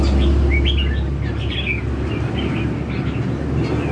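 Caged red-whiskered bulbuls singing a run of short, quick chirping notes, over a steady low background hum.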